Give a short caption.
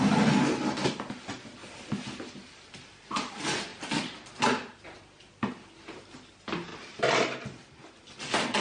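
A cardboard parcel being opened by hand: scissors snipping and slicing through packing tape, tape tearing, and the cardboard flaps and packaging crackling, rustling and knocking in an irregular string of sharp clicks and scrapes.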